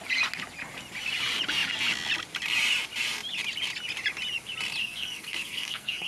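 A flock of young chickens peeping, with many short high calls overlapping, growing busier about one and a half seconds in.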